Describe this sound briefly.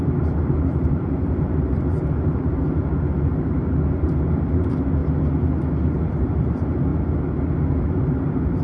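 Steady cabin drone of a Boeing 737-800 in cruise, engine and airflow rumble heard from inside the cabin by the window.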